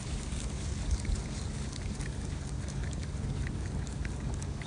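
Rabbit chewing a fresh green leaf, a run of small crisp crunching clicks, over a steady low hum.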